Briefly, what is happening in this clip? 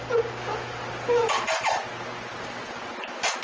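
A litter of Doberman puppies whimpering and giving short yips now and then, with scattered sharp clicks and taps.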